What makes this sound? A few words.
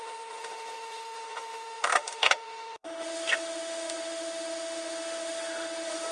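cooking utensils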